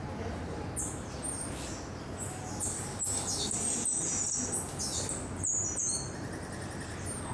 Schonbrunn desert house birds, Vienna
small birds circulate freely in the desert house at Schonbrunn